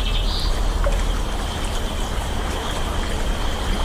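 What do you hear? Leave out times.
Outdoor river ambience: running water with a low rumble and birds chirping.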